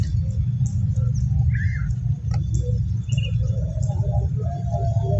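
Outdoor ambience: a steady low rumble with a few short bird chirps and scattered faint high ticks. Near the end a wavering tone comes in.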